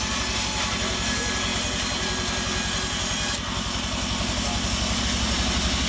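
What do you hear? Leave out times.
Large band saw running with a steady drone, its blade ripping a teak beam lengthwise, with a hiss of cutting over the drone that comes and goes.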